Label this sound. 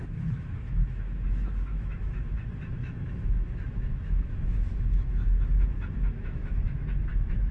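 dog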